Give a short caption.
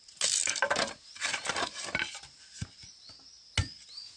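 Bamboo being chopped with a hand blade.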